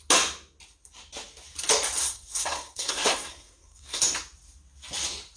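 Irregular knocks, clunks and rustles of equipment being handled: a fusion splicer and its strap being picked up and put away.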